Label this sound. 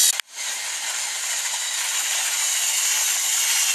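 toy train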